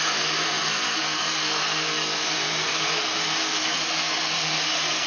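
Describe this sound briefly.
Mack Superliner pulling truck with a Cummins K-series diesel running at full power while dragging a pulling sled.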